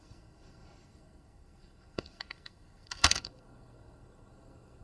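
Handling noise from a small microphone and its thin cables being fumbled with in the fingers: scattered light clicks, a quick run of sharper clicks about two seconds in, then a loud cluster of knocks and rubs about a second later.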